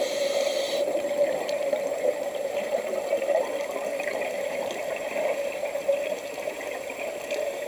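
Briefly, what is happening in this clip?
Underwater sound through a camera housing.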